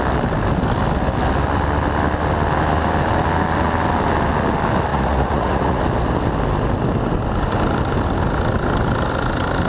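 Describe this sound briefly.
Steady, loud rush of airflow buffeting the microphone of a paraglider turning in a tight spiral.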